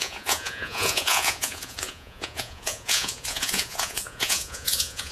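Packaging of a Hobonichi Weeks planner crinkling and tearing as it is unwrapped by hand, in a run of short, irregular rustles.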